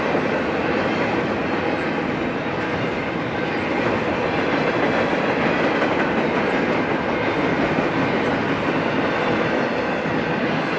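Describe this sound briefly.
Double-stack intermodal freight train passing close by, its container-laden well cars giving a steady rumble and rattle on the rails. Wheels clack over rail joints.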